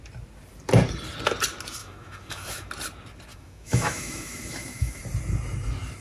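Hands handling a plastic cassette walkman on a cloth: one sharp click under a second in, then soft rubbing and a few small taps as the player is turned over and set down.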